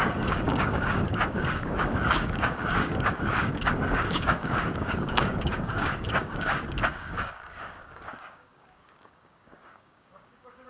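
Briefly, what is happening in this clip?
A person running over forest ground with a head-mounted camera: quick, uneven footfalls with kit and camera jostling.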